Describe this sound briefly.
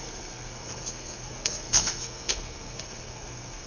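Metal fork tapping against a ceramic bowl as a toddler picks at avocado chunks.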